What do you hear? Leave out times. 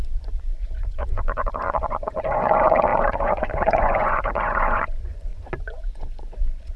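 Water heard from below the surface through an action camera's waterproof housing.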